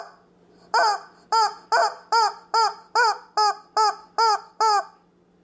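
Pink squeeze-toy rubber chicken squawking again and again, a little over two honks a second, each squawk rising and then falling in pitch. The squawking stops about a second before the end.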